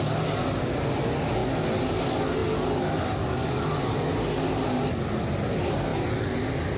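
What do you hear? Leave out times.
A field of 604 crate late model dirt-track race cars at racing speed, their small-block V8 engines running loud and steady together as the pack goes around the oval.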